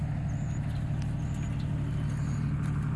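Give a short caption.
A motor engine running steadily, a low even hum that doesn't change speed.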